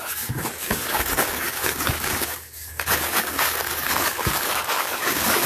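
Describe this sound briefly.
Plastic packaging crinkling and rustling as it is handled and unwrapped.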